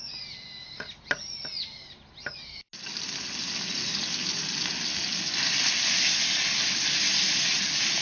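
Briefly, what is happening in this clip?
Nutria meat stir-frying in a wok.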